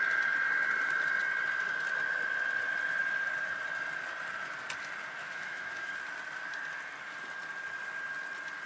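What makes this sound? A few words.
model train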